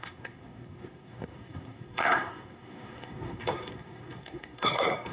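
Metal mesh strainer clinking against a glass mixing bowl as diced ham and vegetables are tipped and knocked into it: one sharp ringing clink about two and a half seconds in, a lighter tick, then a quick run of ringing clinks near the end.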